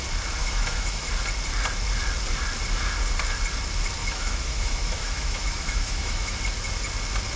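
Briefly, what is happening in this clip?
Steady low rumble picked up by an outdoor nest-camera microphone, with a constant faint high-pitched whine and a few faint clicks.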